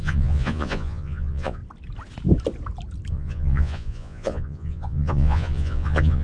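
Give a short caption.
Wind rumbling on a body-worn GoPro's microphone, with irregular clicks, knocks and short splashes from handling rod, line and fish at the water.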